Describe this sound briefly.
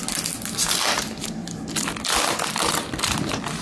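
Foil trading-card pack crinkling as it is torn open by hand and the cards are pulled out.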